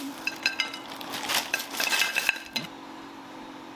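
Plastic candy wrapper being handled and opened: a run of sharp crinkles and clicks lasting about two and a half seconds, stopping near three seconds in.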